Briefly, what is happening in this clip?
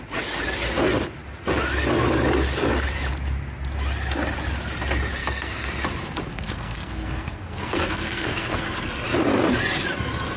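Electric motor and geared drivetrain of an Element Trailrunner RC crawler whining as it drives, the pitch rising and falling with the throttle.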